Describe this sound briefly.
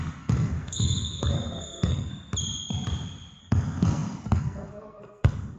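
Basketball dribbled on a hardwood gym floor.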